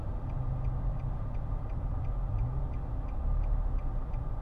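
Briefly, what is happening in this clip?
Steady low road and engine rumble heard from inside a moving Nissan sedan's cabin.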